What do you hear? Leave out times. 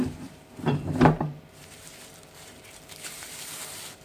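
Metal tortilla press being handled.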